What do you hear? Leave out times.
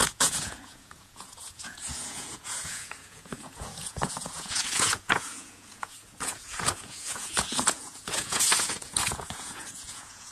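A sheet of A5 copy paper being folded and creased by hand: scattered rustles, scrapes and short crackles as fingers press and run along the folds and shift the paper on the table.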